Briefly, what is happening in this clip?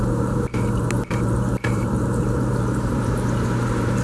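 Aquarium equipment running steadily: water trickling and dripping over a constant low hum.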